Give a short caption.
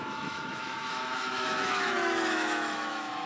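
Propeller engines of two RC model aerobatic planes flying display passes together, their pitch sliding up and down as they pass.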